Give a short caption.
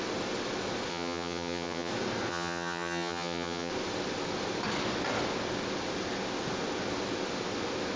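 Y83-300 hydraulic briquetting press running: a steady, loud drone with a low hum, broken by a few short sharp clanks.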